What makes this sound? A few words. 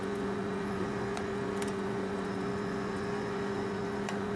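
hum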